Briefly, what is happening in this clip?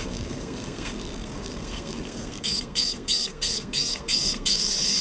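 Sharp electrical ticking from a high-voltage electrospray at a plastic emitter tip.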